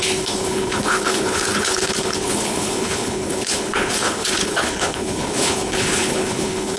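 A few soft, scattered taps and light rustles as slices of bread topped as pinchos are set down on a paper-lined serving tray, over a faint steady low hum.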